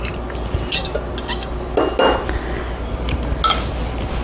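A metal serving spoon and fork clinking and scraping against a ceramic casserole dish and plate as baked pasta is dished out: several sharp clinks, the loudest about two seconds in.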